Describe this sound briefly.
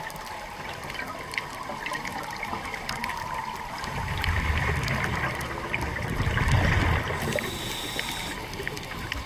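Scuba divers' regulator exhalations underwater.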